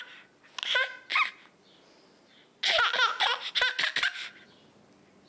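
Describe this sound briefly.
Baby laughing with a plastic block in the mouth, in four short bursts of giggles.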